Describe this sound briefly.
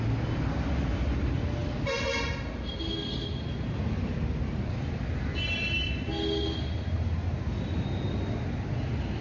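Steady road-traffic rumble with several short vehicle-horn toots scattered through it.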